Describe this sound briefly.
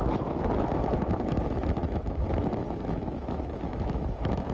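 Wind gusting across the microphone: a rough, low rumbling rush with many small irregular ticks through it.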